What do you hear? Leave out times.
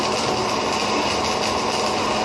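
Electric arc welding on a steel C-channel: the arc gives a steady, dense crackling sizzle without a break.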